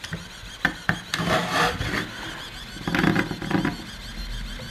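Handheld 3D pen laying filament, its hot nozzle rubbing and scraping along a ribbed plastic part, with a few light clicks.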